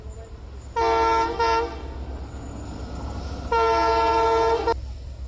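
Approaching passenger train's locomotive sounding its multi-tone horn twice: a blast of about a second starting about a second in, briefly broken near its end, then a slightly longer blast later on. A steady low rumble of the oncoming train runs beneath.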